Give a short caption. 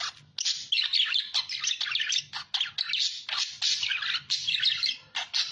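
Budgerigars chattering and warbling busily.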